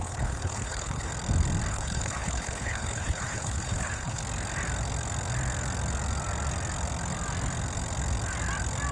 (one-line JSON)
{"title": "Tempelhofer Feld, Berlin - wind wheel", "date": "2013-12-27 12:30:00", "description": "improvised wind wheel turning and clicking in a fresh wind from south west\n(PCM D50)", "latitude": "52.47", "longitude": "13.42", "altitude": "51", "timezone": "Europe/Berlin"}